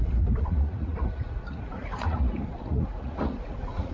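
Wind buffeting the microphone and choppy water lapping against the hull of a small boat grounded on a sandbar, with a few faint knocks.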